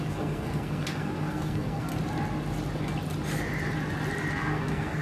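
Eating with the fingers: rice and curry squished by hand on a steel plate and chewed, with a few sharp mouth clicks, over a steady low hum. A thin high tone comes in for about the last two seconds.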